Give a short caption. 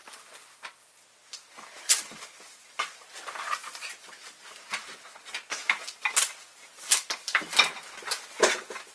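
Handling sounds of a suede leather sheath being folded and tied shut with a leather cord wound around an antler toggle.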